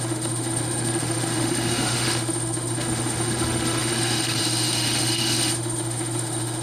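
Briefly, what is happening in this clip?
Wood lathe running with a steady hum while a gouge cuts the face of a spinning cherry-burl plate blank.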